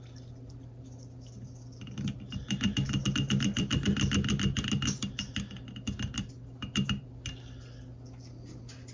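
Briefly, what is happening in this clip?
Glass mason jars handled on a table: scattered clicks and clinks of glass and metal lids, and a quick run of ticks as a jar's lid is worked.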